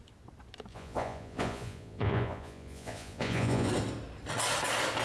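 Kitchen handling noises: a table knife spreading peanut butter on a bagel, a sharp knock on the counter about two seconds in, then the lid of a peanut butter jar being twisted shut with a scraping rub near the end.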